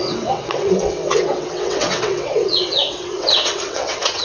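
Pigeons cooing in the background with a soft, wavering, continuous call. From about halfway through there are several short, high, falling chirps, and a few light clicks and crinkles of a foil sachet being handled.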